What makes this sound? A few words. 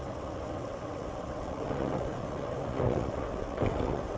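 washing machine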